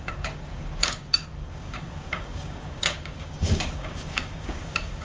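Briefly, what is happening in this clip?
Irregular metallic clicks and clinks of hand tools on metal, as hydraulic hose fittings are undone from a backhoe's control valve, over a steady low rumble.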